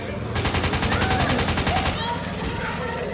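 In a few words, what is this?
gunfire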